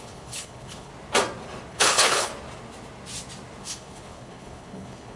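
A few knocks and a metal clatter from the hot parts of a Char-Broil Big Easy oil-less fryer being handled with a towel. A firm knock about a second in is followed by a louder, slightly longer clatter, then a couple of light clicks.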